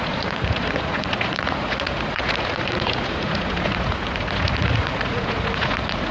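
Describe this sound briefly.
Rain falling steadily, with scattered, irregular sharper drop impacts over an even patter.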